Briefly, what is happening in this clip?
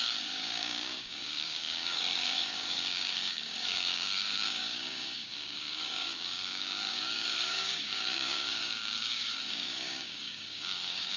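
Dirt bike engines running on a trail ride, the engine note rising and falling again and again as the throttle is opened and closed.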